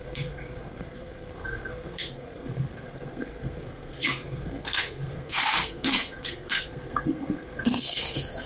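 Cooked macaroni shaken from a metal mesh strainer into a pan of white sauce: a string of short taps and scrapes of the strainer against the pan, with a longer scrape near the end.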